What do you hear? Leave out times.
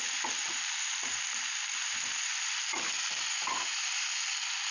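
Sliced bitter melon frying in hot oil in a nonstick pan, a steady sizzle with a few short knocks.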